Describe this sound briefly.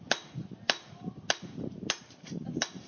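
Hand hammer beating a hot steel knife blade, forged from a motorbike sprocket, on a small steel post anvil.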